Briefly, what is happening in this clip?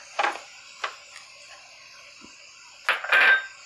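Light clinks and knocks of small glass spice bowls and utensils being handled between spice additions.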